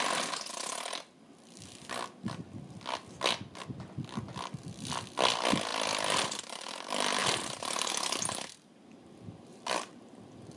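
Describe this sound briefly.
Hard plastic clicking and scraping of a small ball-shaped electric fan as a cat paws at it and shoves the ball around in its wire stand.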